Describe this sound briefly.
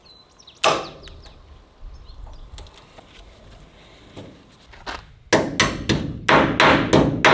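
Hammer blows on steel while the old padlock latch is taken off a steel shipping container door.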